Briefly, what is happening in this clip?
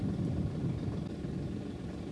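Lancashire & Yorkshire Railway Class 27 0-6-0 steam locomotive No. 52322 running along the line, heard from on board.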